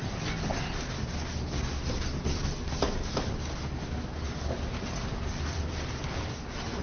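A duster rubbing over a chalkboard as writing is wiped off, in quick repeated strokes.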